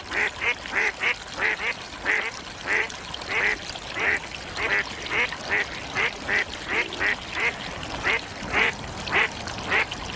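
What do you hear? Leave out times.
Ducks quacking.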